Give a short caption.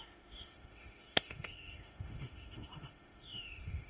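Birds chirping and calling in short twittering notes in the background.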